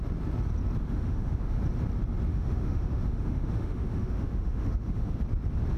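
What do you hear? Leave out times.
Motorcycle at motorway speed: steady wind rush on the microphone mixed with engine and tyre noise.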